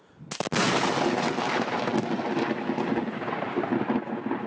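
Close lightning strike: a sudden sharp thunderclap about half a second in, then loud rolling thunder rumbling on without a break.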